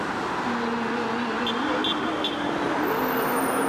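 Steady traffic noise from cars passing on a city street, with long held tones that shift in pitch every second or so and a few short high clicks about two seconds in.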